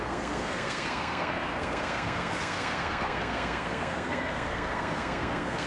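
Ice hockey rink during play: steady spectator chatter from the stands, with skates scraping on the ice and two sharp knocks of stick and puck, about half a second in and near the end.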